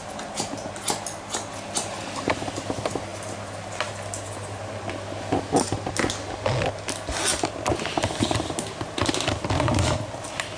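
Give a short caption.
Hairdressing scissors snipping dry hair.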